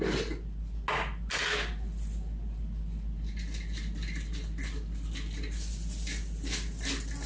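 Kitchen handling sounds from a mixing bowl: two sharp clatters a little over half a second in and just under one and a half seconds in, then faint scattered crinkling and rustling as pork floss is added to the savoury flattened rice flakes and handled in the bowl.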